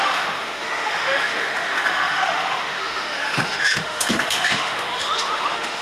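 A quick table tennis exchange: four or five sharp clicks of the celluloid ball off bats and table about three and a half seconds in, over the steady hubbub of an arena crowd, followed by a short wavering call.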